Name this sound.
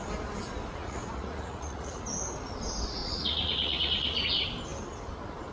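outdoor ambience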